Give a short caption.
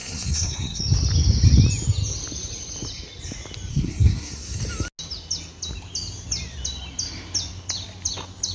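Small birds chirping and singing, many overlapping.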